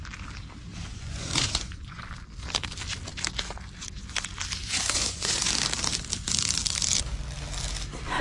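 Masking tape being peeled off a freshly painted boat hull along the boot line: a crackling, ripping tear in several pulls, the longest about five to seven seconds in.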